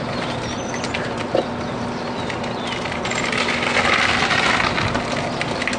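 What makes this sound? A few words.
outdoor ambience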